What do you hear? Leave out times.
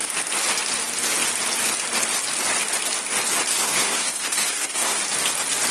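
Steady rain falling: a dense, even hiss with many individual drops ticking close by.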